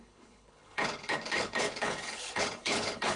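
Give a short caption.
Metal spoon stirring curry in a steel pot, clinking and scraping against the pot's sides.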